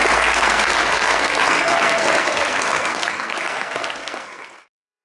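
Audience applauding, a dense patter of many hands that fades away and stops about five seconds in.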